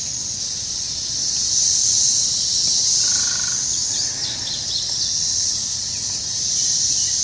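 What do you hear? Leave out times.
Insect chorus.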